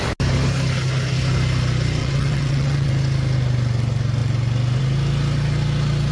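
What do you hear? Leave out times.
ATV engine droning steadily while driving at speed, over a constant rushing hiss.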